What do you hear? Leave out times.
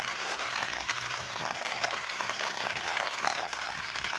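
Steady rain falling, an even hiss of countless drops.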